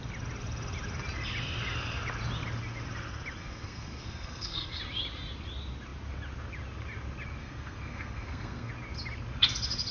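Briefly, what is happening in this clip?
Pond-side nature ambience: many short, high bird chirps and peeps over a steady low rumble, with a couple of louder calls.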